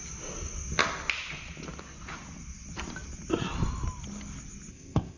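Footsteps and a few sharp knocks of a person walking, over a steady high-pitched chirring of insects.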